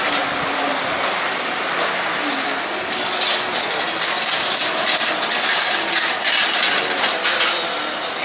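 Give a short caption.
Street ambience heard on foot in a narrow cobbled street: passers-by talking and a vehicle nearby, with a few single knocks.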